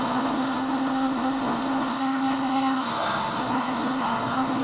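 Auto lens groover's motor running with a steady whir while the lens is held against the spinning grooving wheel to cut a light test mark for checking where the groove sits on the edge. The hum's steady tone drops out briefly a little past two and a half seconds in, then comes back.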